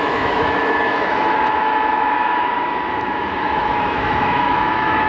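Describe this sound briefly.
Tupolev Tu-154M's Soloviev D-30KU-154 turbofans running at taxi power: a steady, high-pitched jet whine with a constant tone over the rush of the exhaust.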